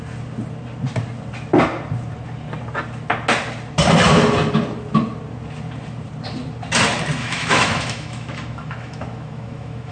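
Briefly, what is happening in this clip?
Plastic food containers being handled, slid and set down on a kitchen countertop: scattered knocks and clatter with short rustling handling noises.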